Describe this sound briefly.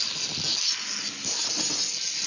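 Metalworking on a steel truck axle.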